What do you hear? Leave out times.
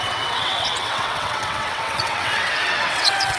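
Hubbub of a large volleyball hall: many overlapping voices of players and spectators, volleyballs being hit and bouncing, and several short whistle blasts from referees on the courts around.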